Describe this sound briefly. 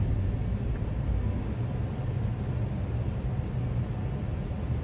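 Steady rushing flight-deck noise of an Airbus A320 on final approach: airflow over the cockpit and engine noise.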